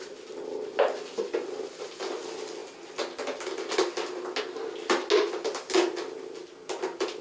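A cat's claws and paws clicking and scuffing on a sisal scratching post and carpet as she bats at a hanging toy: about half a dozen short, sharp knocks at irregular intervals, the loudest two near the end, over a steady low drone.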